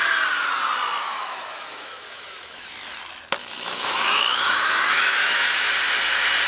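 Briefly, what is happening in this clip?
DeWalt random orbital sander with a fine-grit disc sanding the polished steel head of a hatchet: a steady motor whine.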